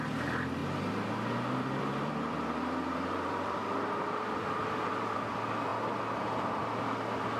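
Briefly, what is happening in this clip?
Car exhaust recorded right at the tailpipe.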